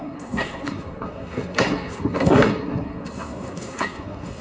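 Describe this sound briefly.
Chandler & Price clamshell platen press running as a die cutter, giving a heavy knock each cycle.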